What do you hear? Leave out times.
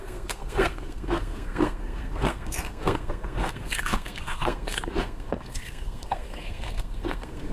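Crushed bar ice dusted with matcha powder being bitten and chewed close to the microphone: a dense, irregular run of sharp crunches.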